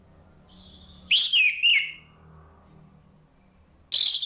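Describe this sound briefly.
Orange-headed thrush (anis merah) singing loudly in bursts: about a dozen short, varied phrases of fast whistled notes and glides mixed with harsh, scratchy chatter, separated by brief pauses.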